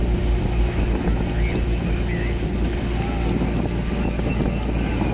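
Boat engine running steadily, a low hum with wind buffeting the microphone.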